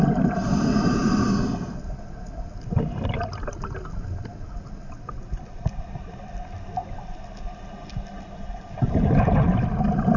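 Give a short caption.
Scuba diver breathing through a regulator underwater.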